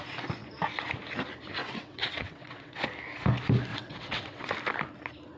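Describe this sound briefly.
A cardboard box being handled and opened on a table: scraping and rustling of cardboard and plastic wrapping, with scattered taps and knocks.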